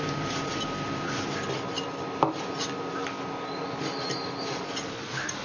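Cleaver chopping cleaned pork intestines on a wooden cutting board: an irregular run of knocks of the blade on the board, one louder knock about two and a half seconds in.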